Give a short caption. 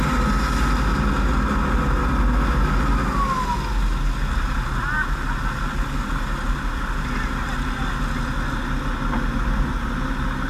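Fire engine's 1500 GPM single-stage pump and engine running steadily under a deep rumble while the deck gun's water stream is shut down.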